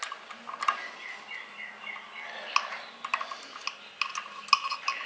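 Scattered light metallic clicks and taps as a hex key works the set screw on the lower belt gear of a Prodigy longarm quilting machine.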